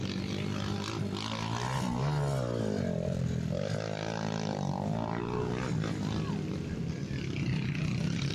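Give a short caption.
Dirt bike engines revving hard on a motocross track.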